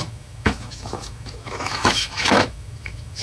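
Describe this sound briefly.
Perfume sample cards rustling and clicking against each other as a hand picks them up and riffles through them in a cardboard box.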